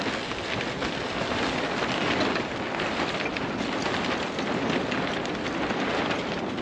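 Wind buffeting the microphone, with the loose mainsail rustling and flapping as it is hoisted up the mast. The noise is steady with fine irregular crackle throughout.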